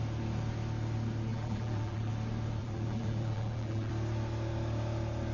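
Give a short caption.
A barbecue boat's motor running at a steady cruising speed, a constant low hum, with water rushing along the hull.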